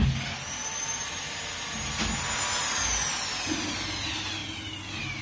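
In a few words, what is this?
power tool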